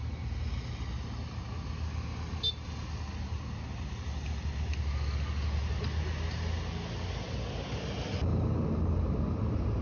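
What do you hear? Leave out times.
City bus engine running amid road traffic.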